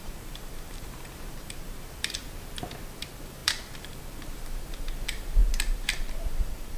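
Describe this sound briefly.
Scattered light plastic clicks and taps as a micro-USB power plug is fumbled against the clear plastic case of a Raspberry Pi 3.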